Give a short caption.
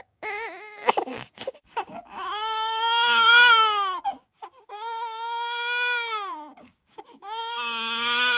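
Baby crying.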